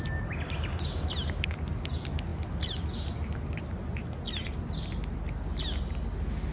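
A cat eating wet food from a metal dish, with small wet clicks of chewing and licking, while birds chirp in short repeated calls about once a second. A steady low rumble runs underneath.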